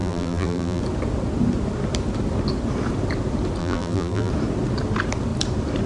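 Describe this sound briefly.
A person chewing a piece of dark chocolate with the mouth closed: faint, with small scattered clicks.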